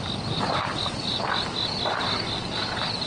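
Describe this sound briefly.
Insects chirping steadily in grass.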